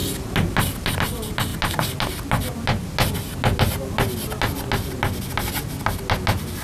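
Chalk writing on a blackboard: a quick, irregular series of sharp taps and short scrapes as the chalk strikes and drags across the board.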